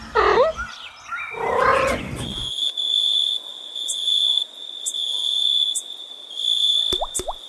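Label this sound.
cat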